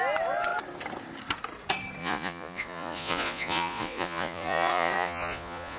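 Skateboards on a concrete skatepark: wheels rolling and repeated sharp clacks of boards hitting the ground and obstacles. Voices call out, once just after the start and again near the end.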